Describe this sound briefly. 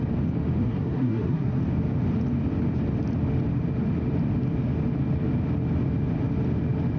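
Steady in-flight cabin noise inside an Airbus A350-900 airliner: the even, deep roar of its Rolls-Royce Trent XWB turbofan engines and airflow, with a faint steady whine above it.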